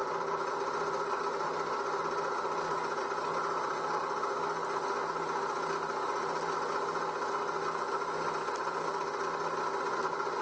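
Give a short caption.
1938 Bridgeport M-head milling machine running steadily.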